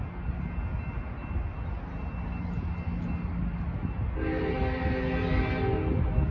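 Horn of an approaching Union Pacific freight's lead locomotive, a GE C45AH, sounding one long blast of a little under two seconds about halfway through, over the low rumble of the oncoming train growing louder.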